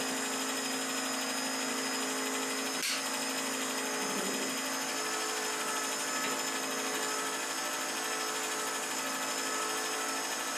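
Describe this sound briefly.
Home-movie film projector running with a steady mechanical whir.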